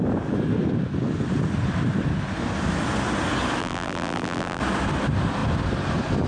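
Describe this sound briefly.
Steady city street traffic, with cars driving past close by.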